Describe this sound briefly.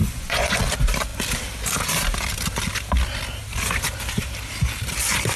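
Irregular thumps and knocks with scattered rustling as a person crawls over wooden joists and loose insulation.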